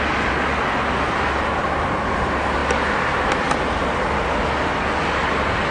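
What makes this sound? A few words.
train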